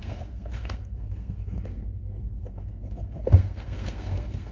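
Cardboard product box handled and turned over in the hands: soft rubbing and scraping, with a sharper knock about three and a half seconds in, over a low steady hum.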